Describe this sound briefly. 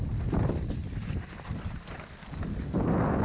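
Wind rushing over the microphone of a camera on a mountain bike descending a loose dirt trail, mixed with the rumble of the tyres and the rattle of the bike over the ground.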